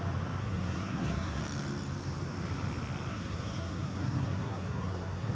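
Asphalt paver's diesel engine running at a steady hum, with road traffic passing alongside.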